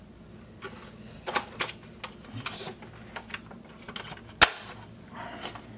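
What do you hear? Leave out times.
Plastic clicks and knocks from a refrigerator's control housing being handled and fitted together.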